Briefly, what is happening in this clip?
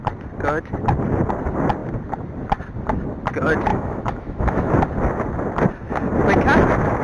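Horse's hooves clip-clopping on a paved lane, with wind buffeting the microphone in loud gusts.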